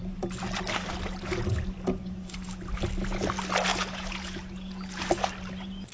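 Kayak's electric outboard motor humming steadily, cutting off about five and a half seconds in, with irregular splashes of water around the kayak.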